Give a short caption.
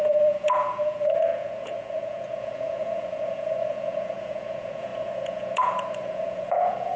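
Icom IC-7000 receiver audio on the 20 m CW band.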